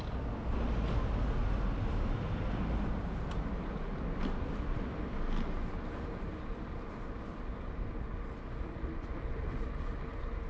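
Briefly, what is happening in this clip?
Steady wind rumble on the microphone from riding a bicycle along streets.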